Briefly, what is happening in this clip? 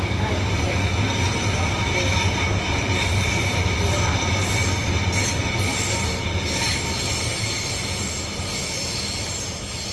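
A train close by.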